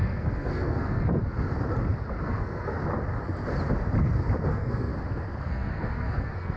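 Wind buffeting the microphone over the rush and splash of water along the hull of a sailing dinghy moving at speed. The sound surges unevenly.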